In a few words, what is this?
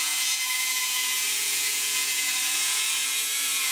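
circular saw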